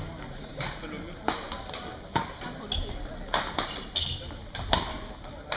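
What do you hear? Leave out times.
Badminton rackets hitting shuttlecocks and players' footfalls on a sports-hall floor: many sharp, irregular hits from this and neighbouring courts, over a steady murmur of voices in the hall.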